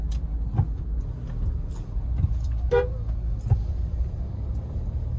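Steady low engine and vehicle rumble heard from inside a Mahindra Thar's cabin in a slow checkpoint queue, with a short car-horn toot about three seconds in and a few brief knocks.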